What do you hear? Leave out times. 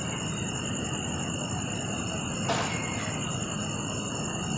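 Crickets trilling steadily in a night-time chorus, a continuous high-pitched ringing at a couple of fixed pitches.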